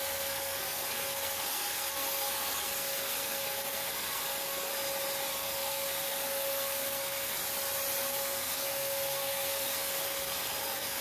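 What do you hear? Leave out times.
Prolux X8 Elite backpack vacuum cleaner running steadily: a constant motor whine at one pitch over the rush of air.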